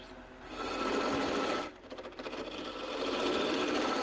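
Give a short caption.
Turning tool cutting a spinning birch blank on a wood lathe.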